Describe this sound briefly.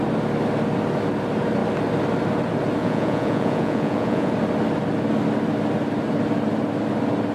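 Cabin drone of a light aircraft in cruise flight: the engine and propeller running steadily, with a constant hum over a rushing noise.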